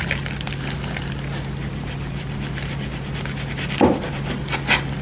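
Kitchen knife cutting through a gimbap roll in soft, faint strokes over a low steady hum. A sharp knock about four seconds in, the knife meeting the cutting board.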